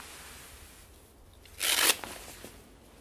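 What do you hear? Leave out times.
A fabric bag being opened and rummaged through.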